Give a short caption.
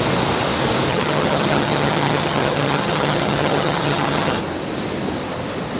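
Backpacking canister gas stove burning under a pot.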